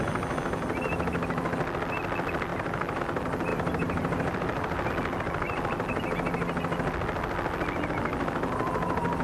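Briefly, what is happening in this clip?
Helicopter rotor blades chopping steadily as the helicopter hovers and climbs.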